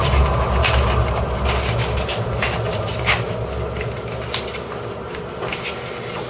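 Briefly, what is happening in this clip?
Scattered small clicks, taps and rubbing of 3D-printed plastic puzzle pieces being handled and pressed into a partly built Dino 3x3x3 cube.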